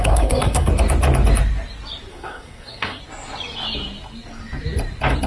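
A small hand saw cutting the door's metal window channel to length, in quick back-and-forth strokes of about seven a second. The sawing stops about one and a half seconds in, and a few light clicks and a faint bird chirp follow.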